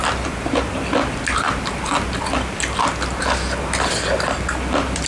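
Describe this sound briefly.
Close-miked chewing and biting through mouthfuls of spicy seafood papaya salad.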